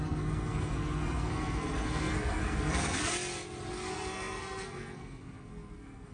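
Pickup truck's loud modified exhaust under hard acceleration. The engine note climbs about three seconds in, then settles into a steadier, quieter drone.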